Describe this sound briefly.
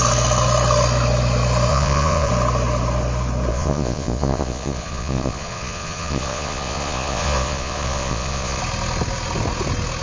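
A heavy diesel engine running steadily at a low idle.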